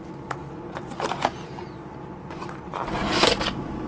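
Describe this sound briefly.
Cardboard packaging of a mini PC being handled and opened.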